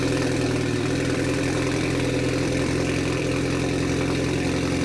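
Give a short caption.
Mitsubishi Lancer Evolution X's turbocharged 2.0-litre four-cylinder idling steadily, running on its freshly installed fuel surge tank system.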